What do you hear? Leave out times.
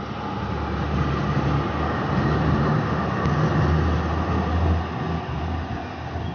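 Vintage tram passing on street rails.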